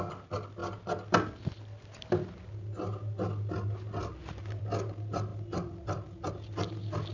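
Large tailoring shears cutting dress fabric along a marked line on a cutting table: a string of irregular snipping and rasping strokes, over a steady low hum.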